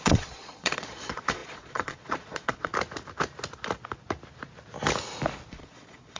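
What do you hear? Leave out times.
Vintage Sony cassette player being banged on.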